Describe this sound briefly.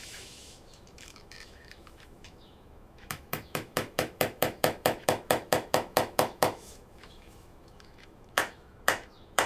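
Shoemaker tapping on a shoe with a small hand tool at the workbench.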